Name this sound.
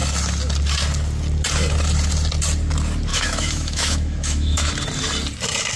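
clatter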